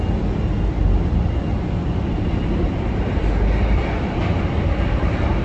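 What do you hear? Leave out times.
Industrial machinery running steadily: a continuous rush and low rumble with no breaks or beats, typical of powder-handling workshop equipment in operation.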